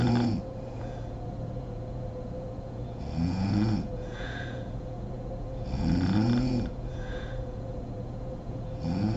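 A sleeping woman snoring: four pitched snores about three seconds apart, each rising and falling in pitch and followed by a softer breath, over a faint steady hum.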